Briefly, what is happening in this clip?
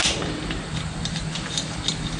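Light metallic clicks and clinks of the loose cover bolts and valve cover being taken off a 2005 Suzuki GS500F engine.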